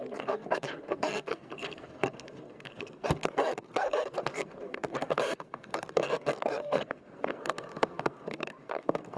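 Voices of a crowd in costume calling out, the pitch wavering and rising. Dense, irregular crackling and scraping close to the microphone runs under them.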